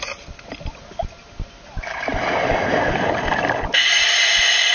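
Scuba diver breathing through a full-face-mask regulator underwater: a rush of exhaled bubbles from about two seconds in, then the higher hiss of an inhale through the demand valve, which cuts off sharply at the end.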